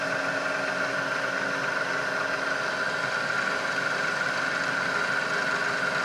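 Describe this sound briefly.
Drilling machine's spindle running steadily with a constant whine while a drill bit cuts a hole to a set depth of 0.250 in. in a cast-iron lathe compound.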